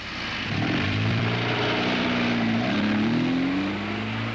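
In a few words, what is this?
car engine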